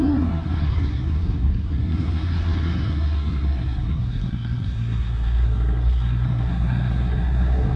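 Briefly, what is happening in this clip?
BMW R1250GS Adventure's boxer twin engine pulling hard under acceleration.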